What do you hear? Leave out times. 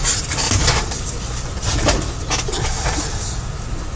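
Hands handling trading cards and card packaging.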